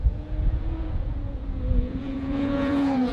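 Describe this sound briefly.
A classic superbike racing motorcycle approaching at speed under load.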